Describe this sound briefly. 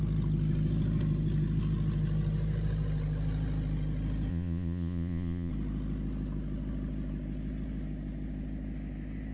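2009 Audi R8's engine idling steadily.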